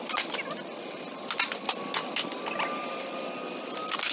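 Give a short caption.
Skateboard smacking against concrete during heelflip attempts.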